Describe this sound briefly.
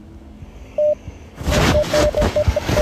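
A Morse practice app's 600 Hz sidetone keyed by hand on a phone's on-screen straight key, a single pitch beeping in an uneven run of short dots and longer dashes.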